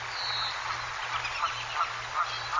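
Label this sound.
animal call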